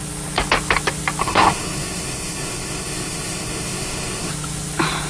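Desk telephone being handled, the handset going down onto its push-button base: a quick run of clicks and knocks lasting about a second. A softer rustle follows near the end, over a steady low hum.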